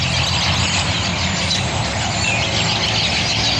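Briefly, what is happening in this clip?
A large flock of birds calling from bare trees: many short chirps and trills overlapping without a break, over a low steady rumble.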